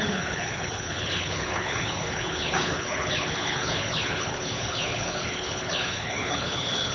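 Steady high-pitched insect chirring, like crickets, with a few faint short downward chirps spaced about a second apart through the middle.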